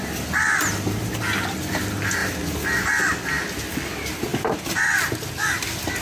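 Crows cawing repeatedly, in short harsh calls. A single sharp knock about two-thirds of the way through is the loudest sound.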